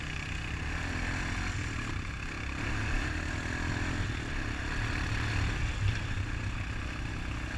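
Honda ATV engine running steadily while riding, with a couple of brief louder bumps about three and six seconds in.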